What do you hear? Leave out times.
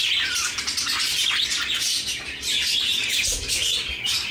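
Several pet budgerigars chirping and chattering without a break in quick, high twitters, with a few dull low thumps.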